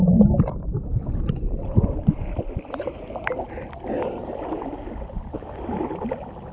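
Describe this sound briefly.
A man taking sharp, deep breaths in cold river water.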